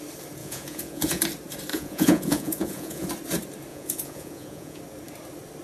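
A glass bottle being handled and lifted off a metal stovetop: a handful of light knocks and clicks over about three seconds.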